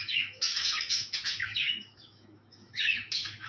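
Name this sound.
budgerigar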